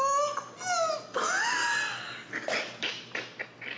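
High-pitched, drawn-out whining cries of disgust from a person reacting to a foul-tasting mystery drink, followed near the end by a quick run of short breathy sounds, about four a second.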